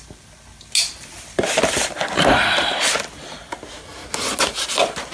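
A blade slitting the plastic shrink-wrap on a cardboard trading-card box: a tap about a second in, then a few seconds of crinkling, scraping plastic, followed by scattered light clicks and taps as the box is handled.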